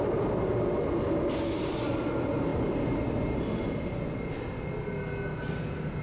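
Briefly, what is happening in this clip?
R68A subway train braking to a stop at a station platform, its running note slowly falling as it slows.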